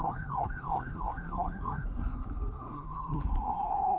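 A siren in a fast yelp, about three rising-and-falling sweeps a second. About halfway through it changes to one long, slowly falling tone, over a low rumble.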